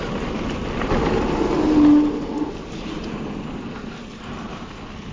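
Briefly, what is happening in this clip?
Mountain bike rolling along a damp dirt singletrack: steady tyre rumble and rattle of the bike, with wind on the microphone.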